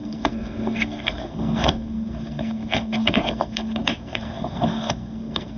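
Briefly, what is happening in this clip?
Paper towel rubbing and scraping over the plastic vent slats of a Eureka Victory upright vacuum, with scattered small clicks and taps as the plastic is handled.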